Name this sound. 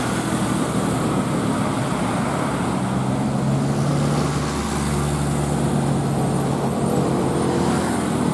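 bus horn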